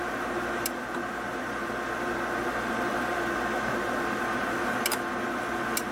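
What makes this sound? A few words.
spot welder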